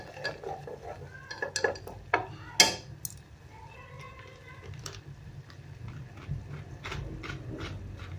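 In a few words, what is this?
pot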